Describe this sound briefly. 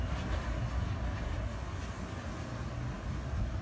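Boat engine running steadily, a low rumble with water and air noise over it.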